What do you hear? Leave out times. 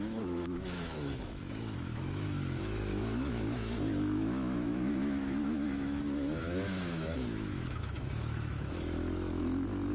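Motocross dirt bike engine revving up and falling back over and over as the rider accelerates, shifts and brakes around the track, heard close from the rider's chest.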